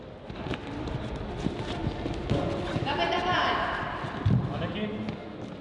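Echoing sports-hall sound of a competitor on an obstacle course: footsteps and knocks on the wooden floor and gym mats over background voices, which grow louder in the middle. A single heavy thud comes about three-quarters of the way through.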